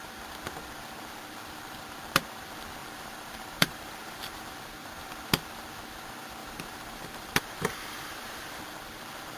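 Steel ball bearings, a quarter inch across, clicking as they are pressed one at a time into the rails of a stainless steel Möbius pendant. There are a handful of sharp clicks a second or two apart, over a steady hiss.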